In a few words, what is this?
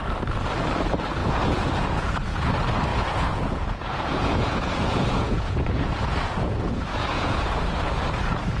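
skiing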